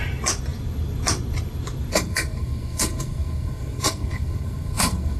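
Small metal tool tapping and clicking against a retaining clip and the parts of a Penn 430ss spinning reel while the clip is worked into its groove. The clicks are sharp, faint and irregular, about seven in all, with the loudest about four and a half seconds in.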